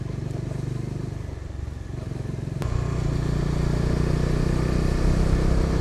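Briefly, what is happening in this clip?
Motorcycle engine running while riding, with a low wind rumble on the microphone.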